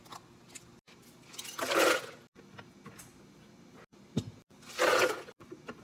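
Ice and drink ingredients poured into a plastic Blendtec blender jar: two short rushes, about three seconds apart, with a single low knock between them.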